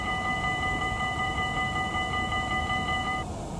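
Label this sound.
crossing bell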